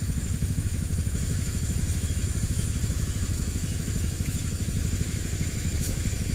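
A small engine idling steadily in the background, a low even rumble, with a faint steady high-pitched whine above it.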